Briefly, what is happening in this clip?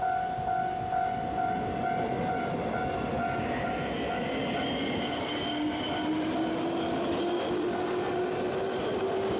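Level-crossing alarm ringing steadily while an electric commuter train moves off, its motor whine rising in pitch.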